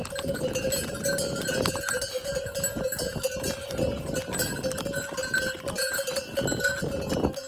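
Bells on the trekking ponies' harnesses ringing and clanking steadily as the ponies walk, with many small clinks throughout.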